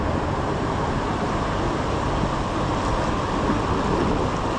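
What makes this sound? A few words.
waterslide water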